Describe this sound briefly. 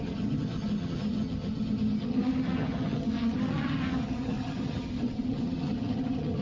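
Traxxas Aton quadcopter's motors and propellers in flight.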